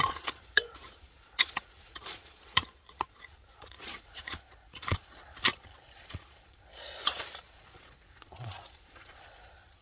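Irregular clicks, knocks and clinks of hard objects being handled, with a short scraping noise about seven and a half seconds in.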